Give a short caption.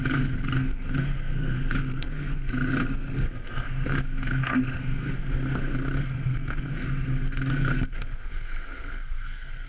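Enduro dirt bike engine running under throttle while riding a rough trail, with frequent knocks and rattles from the bike going over bumps.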